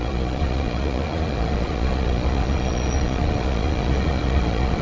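Steady low rumble inside the passenger cabin of a 2006 NABI 40LFW transit bus, from its Cummins ISM six-cylinder diesel engine and running gear as the bus moves slowly forward.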